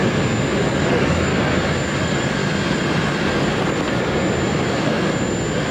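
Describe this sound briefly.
Steady aircraft turbine engine noise, an even continuous rush that holds the same level throughout.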